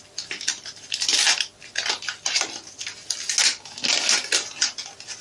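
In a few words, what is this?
wrapper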